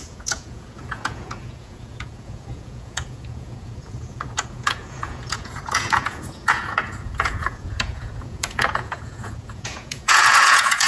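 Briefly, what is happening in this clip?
A blue die-cast metal Ford GT model car being handled: irregular small clicks and taps as it is turned in the hands and its doors and engine cover are swung open.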